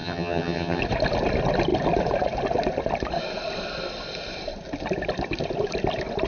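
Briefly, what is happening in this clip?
A scuba diver's regulator breathing underwater.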